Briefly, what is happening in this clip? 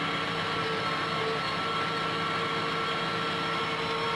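Antonio Carraro 10400 TTR tractor running steadily, heard from inside the cab, with a constant whine over the engine note.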